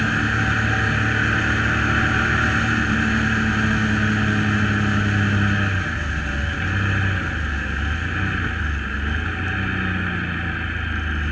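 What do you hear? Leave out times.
Triumph Trophy 900 three-cylinder engine running steadily at road speed, heard from a bike-mounted camera against rushing wind noise.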